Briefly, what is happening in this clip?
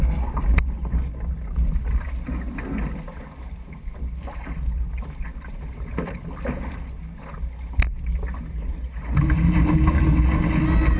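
Water rushing and spraying off the hulls of a Weta trimaran sailing fast, with wind buffeting the microphone in a deep rumble.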